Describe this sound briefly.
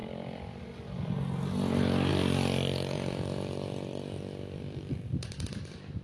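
Road traffic passing close by, at least one vehicle a motorcycle: three engine sounds, each swelling up as it nears and fading as it goes.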